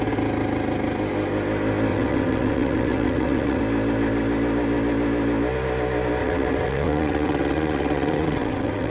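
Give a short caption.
Belarus MTZ-52 tractor's D-50 four-cylinder diesel running on a cold start, blowing white smoke. It runs steadily.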